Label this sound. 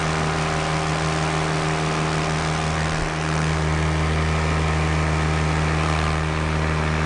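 engine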